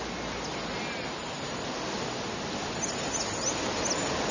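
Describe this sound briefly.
Rumble of an approaching diesel locomotive-hauled train, growing steadily louder as it nears.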